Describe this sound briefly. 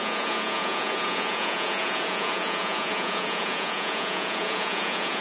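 Mayer & Cie S4 open-width single-jersey circular knitting machine running, a steady, even mechanical noise that holds constant throughout.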